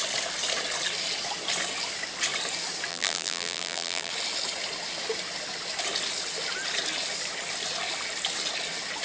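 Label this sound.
river rapids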